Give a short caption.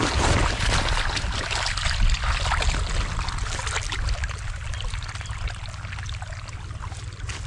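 Wind rumbling on the microphone.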